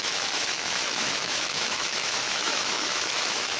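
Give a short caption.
Steady rain falling on foliage and grass, an even hiss of many drops.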